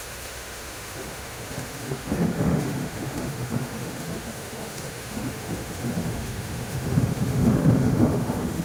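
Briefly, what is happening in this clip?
Heavy rain falling steadily on a birch forest, leaves and grass, with thunder.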